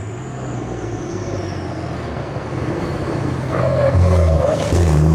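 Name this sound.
race truck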